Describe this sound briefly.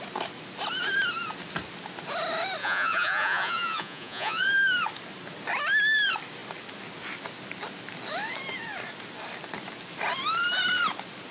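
Newborn kittens mewing.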